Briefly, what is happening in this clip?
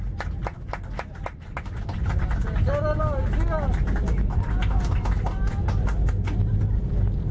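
Airbus A320 airliner landing, heard from inside the cabin: a loud steady low rumble of engines and airflow.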